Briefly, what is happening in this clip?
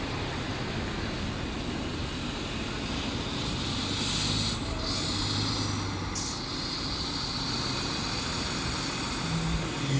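Fire truck's diesel engine running.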